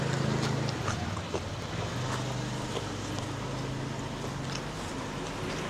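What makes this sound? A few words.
vehicle engine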